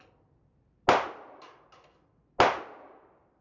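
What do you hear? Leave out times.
Gunshots ringing through a covered shooting range.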